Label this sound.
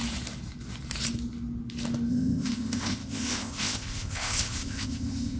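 diaper padding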